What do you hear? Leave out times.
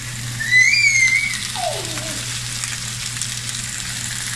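Shell-on shrimp and minced garlic sizzling steadily in hot olive oil in a frying pan.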